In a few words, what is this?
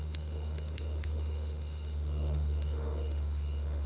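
cricket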